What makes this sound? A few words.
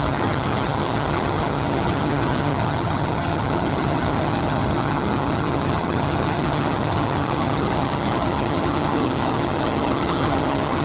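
boat engine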